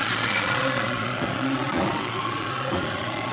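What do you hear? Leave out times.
Haas VF-3 CNC vertical machining center running with a steady low hum, its axis drives moving the table, with shifting tones and a few sharp knocks.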